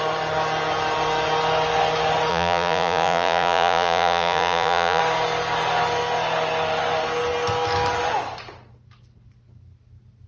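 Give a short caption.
Vileda Looper electric spin mop running, its motor humming steadily with a whine as its two round microfibre pads spin on the floor.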